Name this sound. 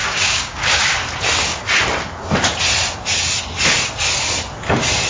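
spray can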